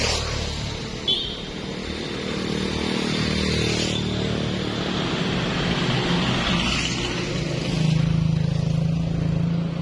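Motor vehicle engine running with a steady low hum, a little stronger in the second half, with a few brief rushing swells.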